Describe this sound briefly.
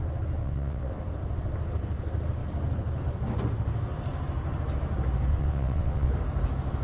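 Steady city traffic hum.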